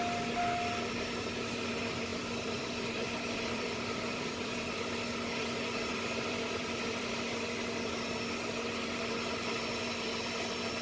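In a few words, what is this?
jet engine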